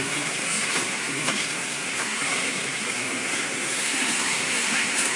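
Sawmill log-handling machinery running steadily, with a few light clanks.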